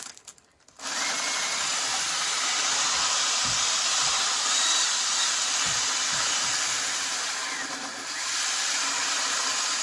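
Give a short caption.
Makita cordless drill spinning a wooden dowel ramrod while coarse-grit sandpaper is pressed against it: a steady whir with a faint motor whine.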